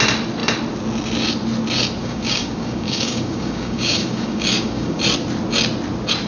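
Hair-cutting shears snipping through the dry ends of a kinky curly wig, about a dozen crisp cuts, roughly one every half second.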